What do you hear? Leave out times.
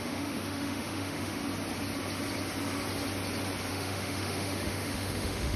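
Heavy-duty wheat cleaning and grinding machine running with a steady mechanical noise.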